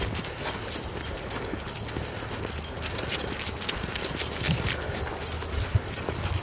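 Footsteps crunching through snow, a steady run of short crisp crunches, with a person's voice breaking in near the end.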